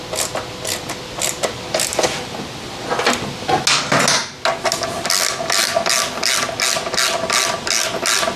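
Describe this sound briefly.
Hand-tool work on a motorcycle: scattered clicks and knocks.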